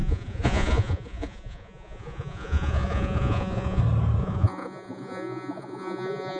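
Two sharp knocks in the first second, then a heavy low rumble about three seconds in. From about five seconds in, a jet boat's engine revs up and down repeatedly.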